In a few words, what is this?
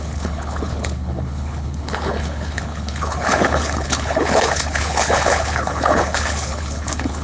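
fish splashing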